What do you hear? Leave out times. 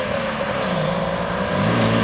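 Sports cars accelerating hard away one after another.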